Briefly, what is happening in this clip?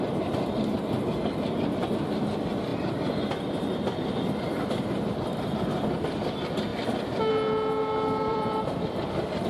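ALCO diesel locomotive's horn sounding on one steady note from the head of the train.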